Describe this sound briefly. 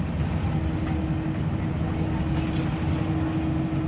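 Cabin noise of a Scania L94UB six-wheeled bus under way: a steady low drone from the engine and ZF automatic gearbox with road noise.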